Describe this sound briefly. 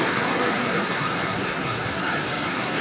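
Road traffic: a minibus's engine running as the bus pulls slowly away.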